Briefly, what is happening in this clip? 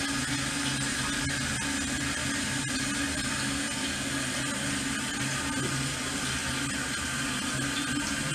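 Toilet tank refilling through a newly installed fill valve, a steady, unbroken hiss and rush of water from the valve.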